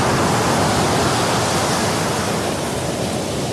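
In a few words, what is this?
surf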